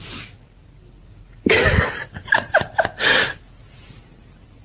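A person's sharp breathy gasp, then a quick run of short laughs and a breathy exhale.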